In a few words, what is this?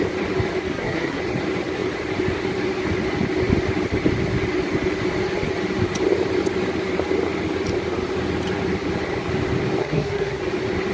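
machine hum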